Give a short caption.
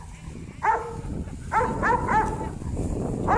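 Rottweiler barking in play, in four quick volleys of short, sharp barks, each volley a rapid string of four to six barks.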